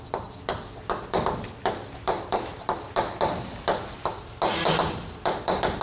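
Chalk writing on a blackboard: a quick series of sharp taps, about three a second, as letters are struck out, with a short scratchy stroke about five seconds in.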